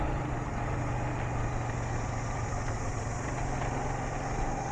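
Steady engine hum of a moving motor vehicle, with road noise underneath and a faint steady whine joining about two-thirds of the way through.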